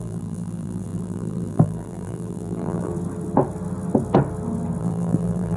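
A few sharp knocks from hands working slime in a bowl, the loudest about three and four seconds in. Under them runs a steady low hum from a passing helicopter, growing louder.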